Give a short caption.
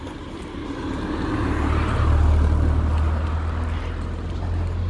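A car passing on the road.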